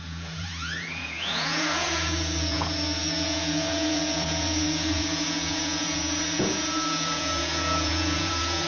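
Parrot Anafi quadcopter's electric motors spinning up with a whine that rises in pitch over about a second, then running steadily with a high whine over a lower propeller hum.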